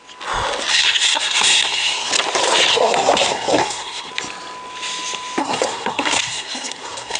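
Handling noise from a wooden Quran stand with a metal adjustable post: irregular scrapes, rustles and sharp clicks and knocks as the loose, floppy stand is moved and readjusted.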